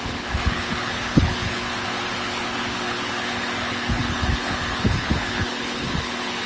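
Two vintage Italian 8-inch desk fans running together on low speed: a steady motor hum with a faint high whine, and irregular low buffeting of moving air, loudest about one and a half seconds in and near the end.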